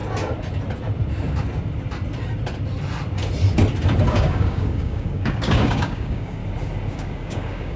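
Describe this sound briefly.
Passenger train running, heard from inside the carriage: a steady low rumble of wheels on rails, with sharp knocks and clicks from the track.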